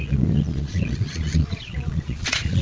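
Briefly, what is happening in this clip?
Small birds chirping and twittering over a low rumbling background noise.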